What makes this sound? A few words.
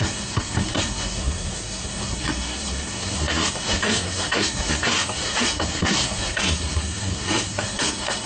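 hide scraping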